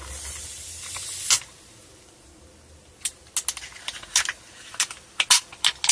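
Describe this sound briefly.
A CO2 capsule is fitted into an air pistol's grip. A few clicks come first.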